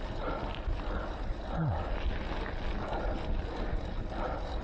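Walmart Ozark Trail mountain bike on commuter tires rolling over a rough dirt trail, quiet tyre and trail noise with soft rhythmic swells about once a second.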